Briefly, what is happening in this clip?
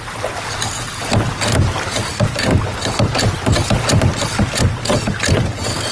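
Hand pop-rivet tool squeezed over and over, its jaws clicking and knocking as it pulls blind rivets to fix a metal foot to a plastic kayak deck. The clicks come in irregular clusters over a steady hiss.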